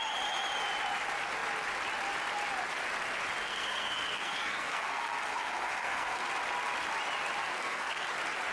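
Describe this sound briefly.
Large audience applauding steadily, with scattered cheers on top.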